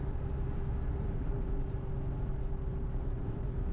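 Steady low vehicle rumble with a constant hum, the engine and road noise of a moving vehicle running evenly without change.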